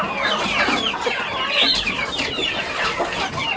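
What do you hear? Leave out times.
A flock of chickens clucking and calling continuously, many birds at once.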